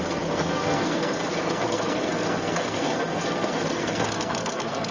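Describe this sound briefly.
Roller sorting machine running, with a steady, rapid rattle of small metal screws as they are sorted and defective ones are picked out.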